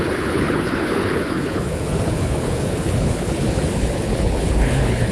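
Storm wind blowing across the microphone: a steady rushing noise with a fluctuating low rumble.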